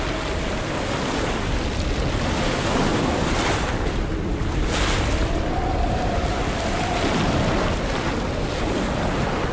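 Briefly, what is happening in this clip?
Lake waves surging against shore ice and spraying up through ice volcanoes, with steady wind on the microphone and several louder splashing surges.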